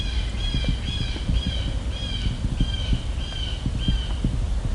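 A bird calling a run of eight short, slightly falling harsh notes, a bit under two a second, that stops about a second before the end.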